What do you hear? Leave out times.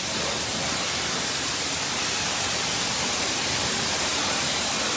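Self-serve car wash high-pressure wand spraying rinse water over a car's body: a steady, even hiss of spray.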